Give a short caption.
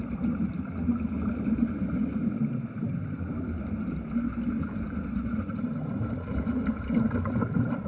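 Underwater rumble and bubbling of air venting from a Mark V hardhat diving helmet's exhaust, a continuous low noise that swells and eases.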